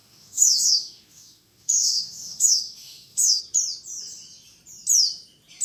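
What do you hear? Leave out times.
Female white-eye (pleci) calling noisily.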